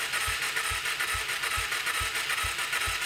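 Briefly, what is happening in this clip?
Suzuki DR250SE's electric starter cranking the cold single-cylinder engine, choke on, in five separate bursts with a regular chugging pulse.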